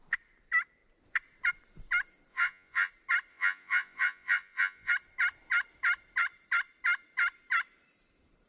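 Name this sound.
turkey call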